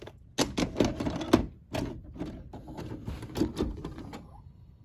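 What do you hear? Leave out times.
Sony SLV-N51 VHS VCR taking in a cassette: a few light clicks.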